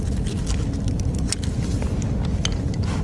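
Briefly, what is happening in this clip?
Climbing gear being handled while clipping in to a piton: scattered small clicks.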